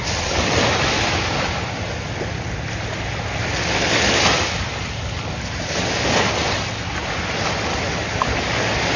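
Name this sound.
waves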